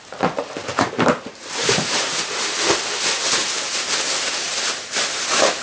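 Plastic bag rustling and crinkling as shoes are slipped into it, with several short sharp crackles in the first two seconds and another near the end.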